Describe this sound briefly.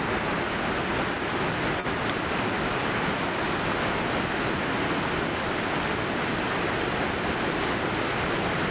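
Wide river waterfall pouring over a rock ledge: a steady, loud, continuous rush of falling water.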